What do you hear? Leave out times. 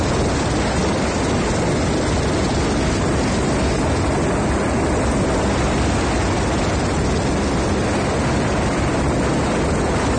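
Aircraft rotor noise from the craft filming overhead: a steady, unbroken whirr with a thin high whine over it.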